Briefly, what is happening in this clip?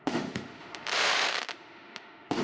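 Russian Pyrotechnics РС9620 'ММС' 2.0-inch, 19-shot fireworks cake firing shot after shot.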